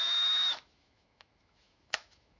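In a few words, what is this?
cordless drill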